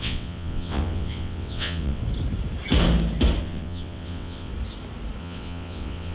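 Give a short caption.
Outdoor background noise.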